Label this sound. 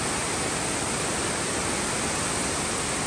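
river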